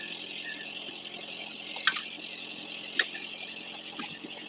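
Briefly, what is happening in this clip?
Oil palm fruit bunches being thrown up onto a lorry bed.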